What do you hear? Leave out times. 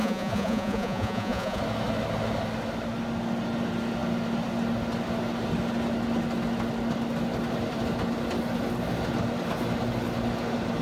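Jet boat under way at speed: the engine and water jet run at a steady, loud drone, with water rushing along the hull.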